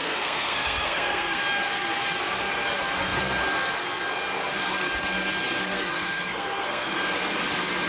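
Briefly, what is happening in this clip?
Samsung Jet VS70 cordless stick vacuum running on carpet, sucking up spilled cat litter: a high motor whine over loud airflow hiss.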